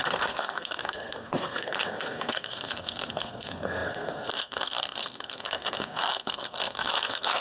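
Foil trading-card pack wrapper crinkling and tearing as a pack is pulled from the box and opened by hand, a steady stream of crackles that grows heaviest in the last few seconds.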